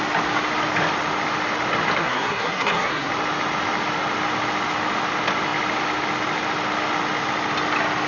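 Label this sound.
backhoe loader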